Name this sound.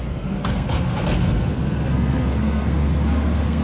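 garbage truck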